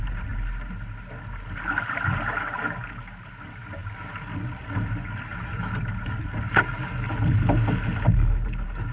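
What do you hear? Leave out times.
An OK Dinghy under sail, with water rushing and splashing against the hull and wind buffeting the microphone in a steady low rumble. Short knocks and splashes come through it again and again.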